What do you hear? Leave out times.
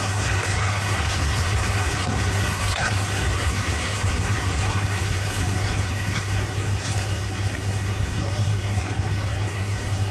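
Sliced onions and chicken wings sizzling loudly in hot oil in a nonstick frying pan.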